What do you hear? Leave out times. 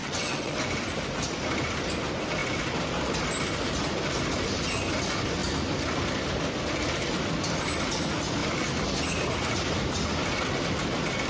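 Egg-tray stacker and its chain conveyor running, stacking 30-egg trays: a steady mechanical clatter with many sharp clicks and clacks.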